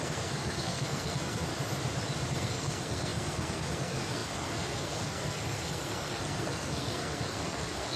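Steady rural outdoor ambience: an even hiss with faint, short high chirps repeating every second or so.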